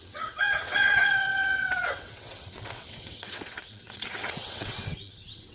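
A rooster crowing once: a single drawn-out call starting about half a second in, held at an even pitch for about a second and a half and dropping at its end.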